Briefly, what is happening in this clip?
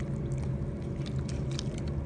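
A hand squeezing and mashing soaked bagel pieces in water in a stainless steel pot: irregular wet squishing with small sharp clicks, over a steady low hum.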